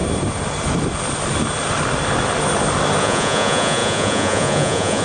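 Aircraft engines running steadily at an airfield: a low drone with thin high whines above it, getting slightly louder toward the end.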